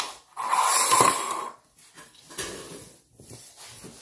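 Slime squeezed and pressed by hand, giving wet squelches and air pops in short bursts, the loudest about a second in.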